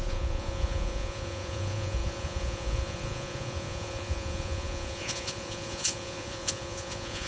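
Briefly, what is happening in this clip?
A steady two-note hum runs throughout.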